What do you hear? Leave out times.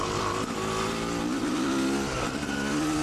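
Yamaha YZ250 single-cylinder two-stroke dirt bike engine under way.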